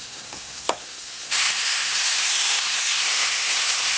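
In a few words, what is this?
frying food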